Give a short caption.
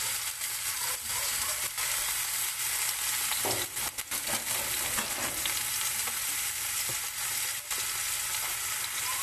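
Raw potato slices frying in hot oil in a frying pan: a steady sizzling hiss with frequent small crackles and pops as more slices are laid in.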